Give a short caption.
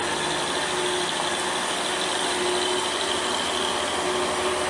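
Heavy diesel truck engines running slowly and steadily on a climb, over a constant hiss of rain and tyres on a wet road.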